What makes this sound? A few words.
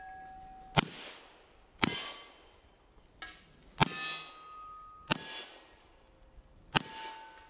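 revolver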